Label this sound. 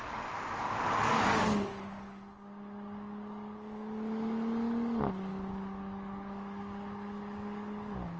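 car engine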